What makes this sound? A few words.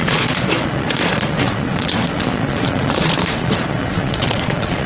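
slime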